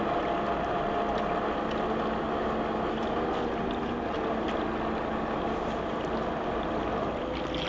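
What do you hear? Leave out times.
Electric motors of a remote-controlled Waverunner bait boat running out on the water.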